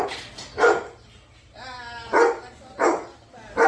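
Golden retriever barking five times in short single barks, with a brief whining cry between the second and third barks: distress at its owner leaving.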